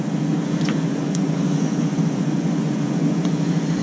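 A steady low mechanical hum from a running machine, holding the same pitch throughout, with a couple of faint light clicks about a second in.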